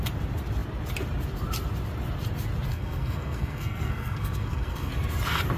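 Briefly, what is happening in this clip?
Scattered light metallic clicks and clinks as a gloved hand handles the water pump, its pulley and bolts, over a low steady hum.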